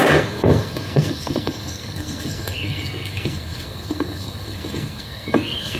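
Light clicks and ticks of a 6 mm hex key working the bolt at the bottom of a motorcycle fork leg, after a brief clatter at the start. Near the end a bird chirps several times.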